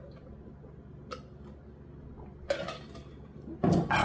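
Eating at a table close to the microphone: a few quiet clicks and taps, then two louder noisy bursts near the end, the last the loudest.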